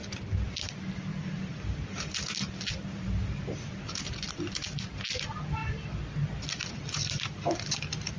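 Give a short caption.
Cockatiel grinding its beak: scattered dry clicks and crunches, the sound of a relaxed, contented bird settling down.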